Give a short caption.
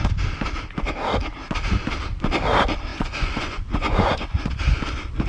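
Running footfalls on a packed dirt and gravel path, heard through a body-worn camera as a quick, even run of short strikes over a steady low rumble.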